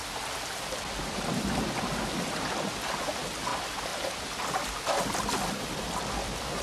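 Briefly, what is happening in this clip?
Heavy monsoon rain pouring down on a flooded street, with a low rumble of thunder underneath.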